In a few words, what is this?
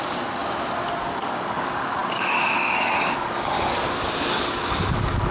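wind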